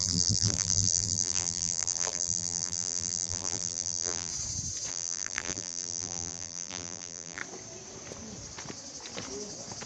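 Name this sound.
cicada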